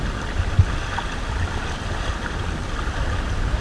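Choppy water lapping and splashing against the hull of a rowing shell, over a steady low rumble.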